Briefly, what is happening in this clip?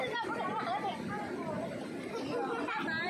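Voices talking: speech and chatter.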